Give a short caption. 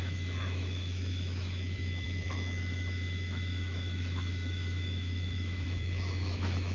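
Power Macintosh G4 'Yikes' running during boot into Mac OS X: a steady low machine hum from its fans and drives.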